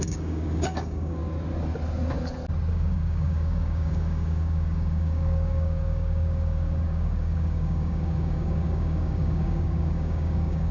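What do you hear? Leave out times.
Bobcat tracked skid steer's diesel engine running steadily under load while its hydraulic drive head turns a helical pier into the ground, with a whine that comes and goes.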